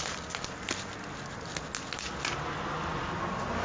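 A few short sharp taps, the last three evenly spaced about a quarter second apart: fists striking open palms in a game of rock-paper-scissors.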